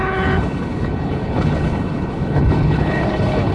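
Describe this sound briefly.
Motorboat engines running past with the rush of water and wind noise.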